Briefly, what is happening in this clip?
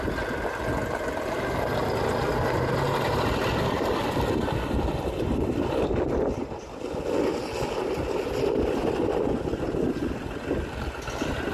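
2015 John Deere 5065E tractor's three-cylinder John Deere 3029H diesel running as the tractor drives across the yard, with wind buffeting the microphone.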